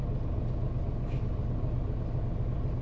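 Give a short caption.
Mitsubishi Fuso KL-MP35JM city bus's 6M70 naturally aspirated 12.9-litre straight-six diesel idling steadily, heard from inside the passenger cabin, with a few faint clicks.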